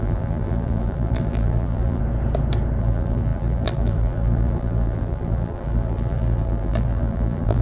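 Volkswagen 2.0 TDI four-cylinder turbodiesel idling steadily, heard from inside the cabin as a low hum, with a faint steady whine above it. A few light, sharp clicks come at irregular moments.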